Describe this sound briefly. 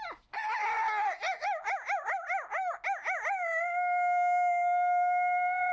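A loud, high howl-like vocal call: a few short rising yelps.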